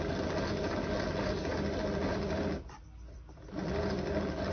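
A small motor-driven machine runs steadily with a whirring hum. It stops for just under a second past the middle, then starts up again.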